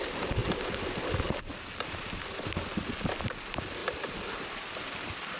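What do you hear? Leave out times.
Mountain bike riding down a rough forest trail in the rain: a steady hiss of rain and tyre noise, with frequent knocks and rattles as the bike goes over rocks and roots.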